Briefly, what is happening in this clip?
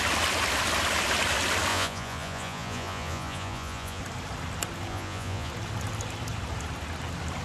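Shallow creek water running and splashing over flat rock ledges and stones, heard in several short cuts.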